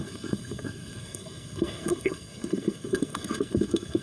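A hand groping in mud and shallow water: irregular wet squelches and small splashes, coming thicker from about two seconds in, with a few sharp clicks.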